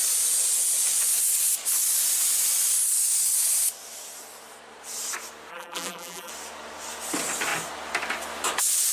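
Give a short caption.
Gravity-feed spray gun hissing steadily with compressed air as it sprays high-build primer.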